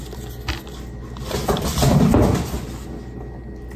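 Soft rustling and handling of a small advent package being opened by hand, building to one sharp tap about two and a half seconds in.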